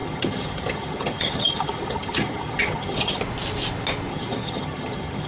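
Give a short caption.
About a dozen light, scattered taps and clicks as a small round stamp is dabbed in paint on a ceramic plate and pressed onto a paper card to print circles.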